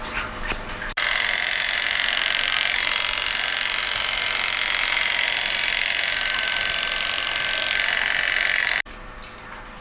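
Scissors snipping through thick banded ponytails. Then electric hair clippers run steadily through the hair for about eight seconds, starting and stopping abruptly, and are the loudest sound. Near the end a straight razor scrapes the lathered scalp in short strokes.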